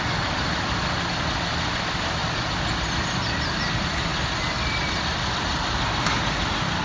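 Steady low rumble of road vehicles idling at a closed level crossing, with a few faint high chirps near the middle.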